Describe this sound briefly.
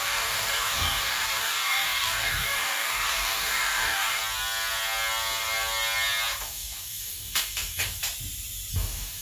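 Electric hair clipper buzzing steadily as it cuts a boy's hair, with scattered low bumps from handling.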